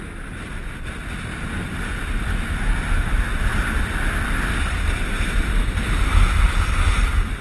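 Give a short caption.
Wind rushing over a moving camera's microphone with the hiss of skis sliding on packed snow, growing steadily louder as speed picks up.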